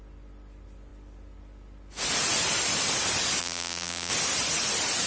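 Stovetop pressure cooker's whistle: steam jets out past the weight valve as a loud, steady hiss that starts about two seconds in and stops abruptly near the end. It is the cooker's first whistle, the sign that it has come up to full pressure.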